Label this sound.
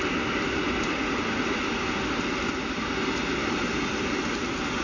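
jet engine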